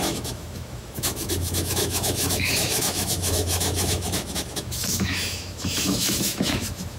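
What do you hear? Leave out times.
Felt-tip marker colouring on paper.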